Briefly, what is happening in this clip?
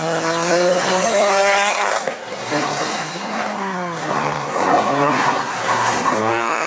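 Hillclimb race cars driven hard through a bend one after another, engines revving with the pitch climbing through each gear and dropping sharply at every shift, with some tyre squeal.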